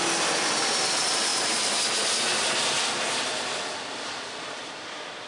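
Airbus A330-900neo's Rolls-Royce Trent 7000 turbofans at takeoff thrust as the airliner climbs away just after liftoff: a loud rush of jet noise with a faint falling whine, fading steadily over the last few seconds.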